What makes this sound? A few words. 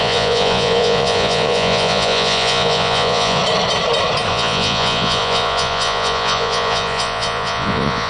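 railcar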